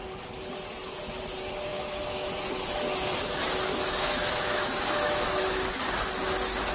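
EF81 electric locomotive pulling out slowly past close by: a steady whir of its cooling blowers with a few steady hum tones, and a rushing hiss of the moving train that builds and grows louder.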